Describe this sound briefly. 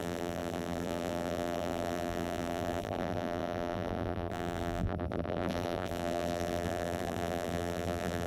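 Okuma MU-400V II 5-axis vertical machining center running.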